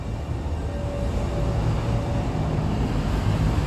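Steady low background rumble, with a faint thin tone heard briefly about a second in.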